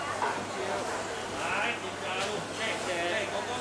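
Voices in a busy market hall, several people talking at once, over a steady low hum.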